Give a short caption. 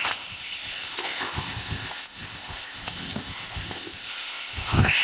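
Cubed potatoes sizzling as they fry in hot oil in an iron kadai, with a metal spatula scraping and stirring them now and then.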